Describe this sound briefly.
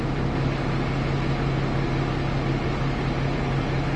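Steady mechanical hum inside a car's cabin with a constant low tone and no change in pitch.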